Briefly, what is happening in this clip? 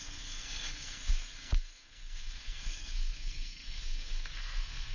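Plastic saucer sleds scraping and rattling as they are dragged over patchy snow and grass, with wind buffeting the action-camera microphone.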